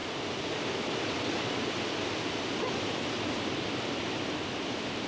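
Flowing water: a steady, even rush, with one small tick a little past two and a half seconds in.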